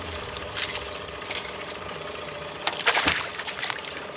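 Small boat's outboard motor running steadily at trolling speed, with a few brief knocks, the loudest cluster about three seconds in.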